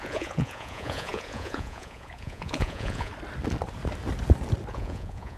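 Water splashing and lapping as a largemouth bass is held in the lake beside the boat for release, with irregular small splashes and knocks, the sharpest about four and a half seconds in.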